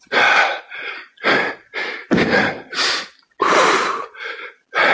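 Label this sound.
breathing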